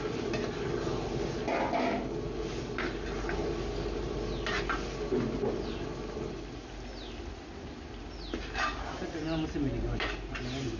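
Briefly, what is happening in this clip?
A spoon stirring fried chicken pieces into a sizzling masala in a pan, with irregular scrapes and knocks of the utensil against the pan over a steady sizzle.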